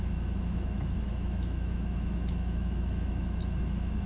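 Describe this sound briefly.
Steady low hum and rumble of room noise with a faint even hiss and two faint high steady tones, such as an air conditioner makes, and a few faint clicks from the trumpet being handled while its bell is rubbed with a microfiber cloth.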